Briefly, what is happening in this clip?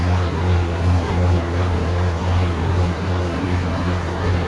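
StrongGear air bike's fan whooshing steadily as the rider works the pedals and handles, with a steady low hum underneath.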